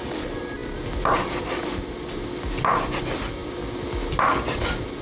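Chef's knife cutting through a thick sausage and striking a wooden cutting board: three chopping knocks about a second and a half apart.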